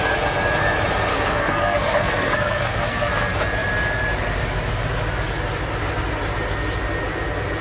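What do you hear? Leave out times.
1960 Constructa K5 Type 63 front-loading washing machine running, its motor and drum giving a steady low hum and rumble with a faint high whine.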